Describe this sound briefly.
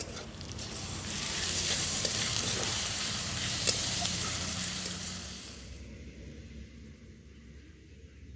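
Garlic, green chilli and ground spices sizzling in hot oil in a metal kadai while a spatula stirs them.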